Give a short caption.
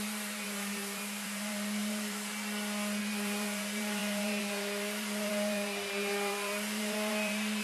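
Paper rubbed over a wooden tabletop in quick, irregular strokes, wiping off cobwebs.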